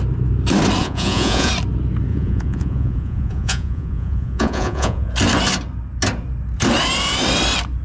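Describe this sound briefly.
Cordless power driver spinning screws out of an air-conditioner condensing unit's access panel in several short runs of rising whine.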